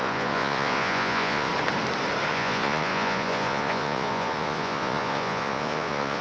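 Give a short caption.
1945 GMC DUKW amphibious truck driving slowly on a gravel driveway: its GMC straight-six engine running steadily under a constant noise of the big tyres rolling over gravel.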